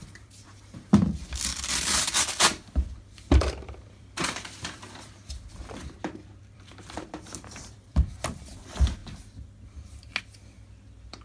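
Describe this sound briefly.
Scattered clicks, knocks and rustles as a foam pad is fitted to an electric orbital polisher.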